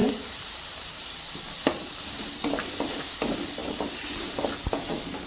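Chopped onion and tomato with cumin seeds sizzling in oil in an aluminium kadai, stirred with a spatula that scrapes and taps against the pan now and then in sharp clicks.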